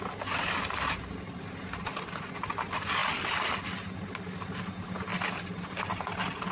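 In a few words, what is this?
scissors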